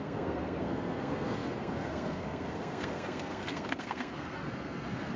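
Sea surf washing in over the rocks and through a narrow rock channel, a steady loud rush mixed with wind on the microphone. A few sharp clicks come around three and a half seconds in.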